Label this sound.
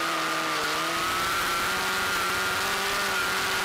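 race car engine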